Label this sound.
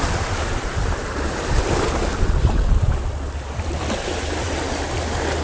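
waves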